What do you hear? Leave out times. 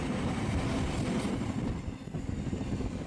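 A long freight train of empty flat wagons passing through at speed, its wheels clattering over the rail joints in a dense rattle.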